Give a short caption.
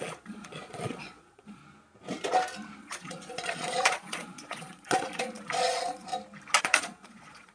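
Water splashing in a metal bucket as a hand scoops and pours it, with steel dishes and a bowl clinking and knocking against the bucket, irregular knocks over a steady splashing.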